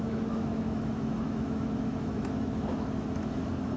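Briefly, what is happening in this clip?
Bus engine and road noise heard from inside the moving bus: a steady, even drone with a constant low hum.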